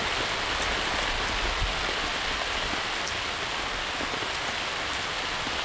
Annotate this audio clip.
Soundscapes > Nature
Rain at Lake at Night - Easing Off
Lake, Easing, Off, Rain, Night